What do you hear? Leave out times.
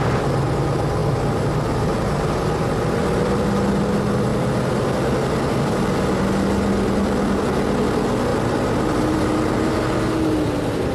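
Recorded road-traffic ambience: a steady mix of car and truck engines with passing traffic.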